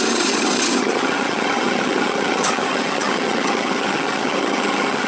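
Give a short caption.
Steady electrical hum from a Lincoln Electric wire-feed welder.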